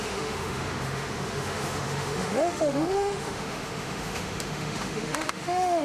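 Street ambience with a steady traffic hum, and a voice giving two short wavering, wordless vocal sounds, about two seconds in and again near the end.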